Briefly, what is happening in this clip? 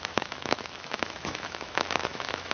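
Rain pattering on a fabric canopy overhead: a dense, irregular crackle of drops.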